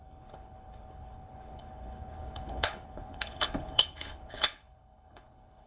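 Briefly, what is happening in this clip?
AR-15 action being worked by hand: metallic clicks of the trigger, hammer and safety selector as the trigger is dry-fired and checked after fitting an adjustable grip screw that takes out trigger creep.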